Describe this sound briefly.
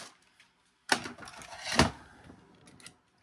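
Plastic laptop screen housing being pried and broken apart by hand: irregular bursts of snapping, cracking and clicking plastic, with small parts rattling.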